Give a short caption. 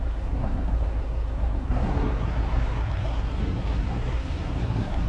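Motorboat engine running steadily, with water splashing and rushing along the hull.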